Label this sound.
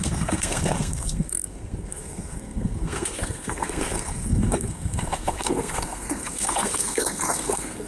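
fishing reel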